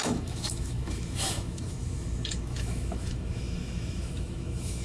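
A few sharp metallic clicks and clinks as a brass refrigeration hose fitting is fitted and screwed onto a scroll compressor's oil charging port, over a steady low hum.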